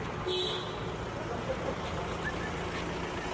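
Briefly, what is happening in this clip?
Street traffic noise: a steady rumble of passing engines.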